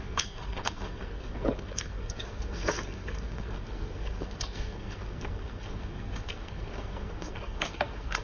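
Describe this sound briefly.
Close-miked eating: biting and chewing fatty, sauce-covered meat, with many irregular wet mouth clicks over a steady low hum.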